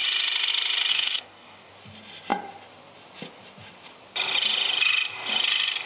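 Turning tool cutting a spinning wooden lid on a wood lathe in two rough, grating bursts, about a second long and then nearly two seconds long. Between them the lathe runs with a low hum, and there is a short squeak.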